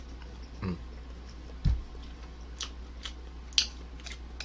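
A person chewing a mouthful of instant ramen noodles, after a slurp that ends right at the start, with soft mouth clicks throughout. A dull knock comes about two seconds in and a sharp click near four seconds, as chopsticks work noodles onto a wooden ladle.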